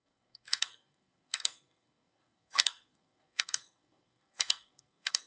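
A push-push latch mechanism clicking as it is pressed: six sharp clicks about a second apart, most of them a quick double click.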